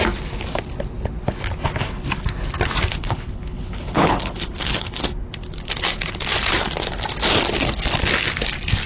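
Plastic and foil wrapping of a sports trading card box and pack being torn open and crinkled by hand, in irregular crackles, with louder bursts of crinkling about halfway and again near the end.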